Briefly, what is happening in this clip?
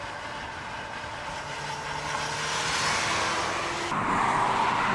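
Opel Insignia GSI driving by: engine and tyre noise swells as the car approaches and passes, over a run of shots that cut off abruptly one after another. Later on the engine note climbs as the car accelerates.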